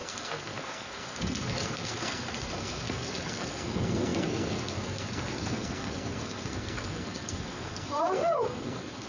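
Steady rain falling, with a low rumble of thunder that rises about a second in and swells again around the middle. Near the end, two short calls that rise and fall in pitch are the loudest sounds.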